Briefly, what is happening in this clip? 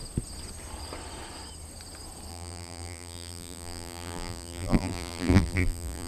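Footsteps walking on a paved path against a steady high chirring of crickets and other insects.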